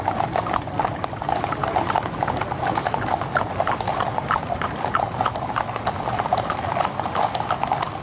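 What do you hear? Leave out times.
Hooves of several carriage horses clip-clopping on an asphalt road as a line of horse-drawn carriages passes, the hoofbeats of different horses overlapping in a dense, continuous patter.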